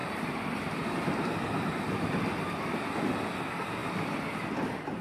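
Power Wheels Ford F-150 ride-on truck driving slowly, its electric drive motors and gearboxes running and hard plastic wheels rolling on concrete in a steady, even rumble. The onlooker wonders whether the truck's battery is almost dead.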